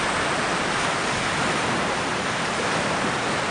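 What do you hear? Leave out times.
Small waves washing onto a beach: a steady hiss of surf that swells and eases slowly, with a little wind.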